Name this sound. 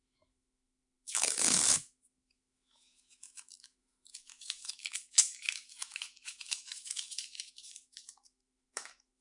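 masking tape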